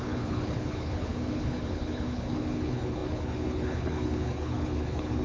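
A train's diesel engine running steadily, with a low hum.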